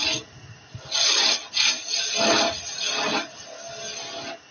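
Skew chisel cutting a wooden spindle as it spins on a lathe: several short shearing strokes of the blade taking shavings off, with brief pauses between them.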